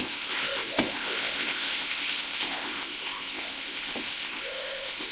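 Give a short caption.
Sliced bamboo shoots sizzling as they are stir-fried in a frying pan, with a wooden spatula scraping and clicking against the pan now and then.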